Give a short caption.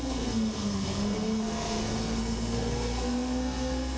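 Autocar/Heil front-loader garbage truck running its hydraulic packer blade, the engine at raised revs driving the pump with a steady, constant-pitched drone.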